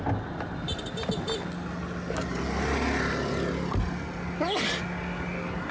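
A 2006 Honda Civic's engine idling steadily, a crisp-sounding idle, while someone moves around the car; a single sharp knock about three and a half seconds in, like a car door shutting, is the loudest sound.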